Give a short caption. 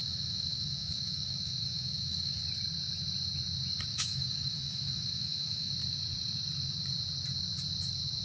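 Crickets singing in a steady, continuous high-pitched chorus, with a few sharp crackles from a wood campfire scattered through it.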